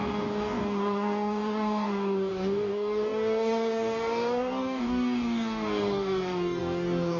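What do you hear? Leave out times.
Onboard sound of a sport motorcycle's engine at track speed. Its pitch rises repeatedly under acceleration and falls as the rider brakes and shifts down for corners.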